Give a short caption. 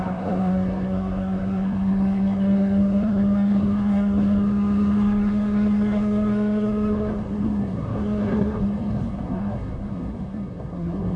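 Mazda Miata race car engine heard from inside the cockpit, pulling hard with its note climbing slowly.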